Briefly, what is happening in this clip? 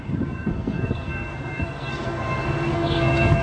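Approaching diesel freight train.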